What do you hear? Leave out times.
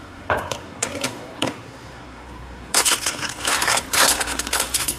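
Kitchen crockery and utensils being handled: sharp clinks and knocks of glass and dishes.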